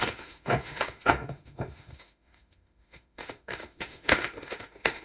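A deck of tarot cards being shuffled by hand: a loud rush of riffling at the start, then short papery flicks and taps in two spells with a brief lull between.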